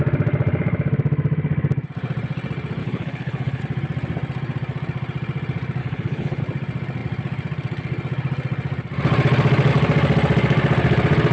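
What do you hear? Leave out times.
Engine of a motorized outrigger fishing boat running steadily at cruising speed while underway.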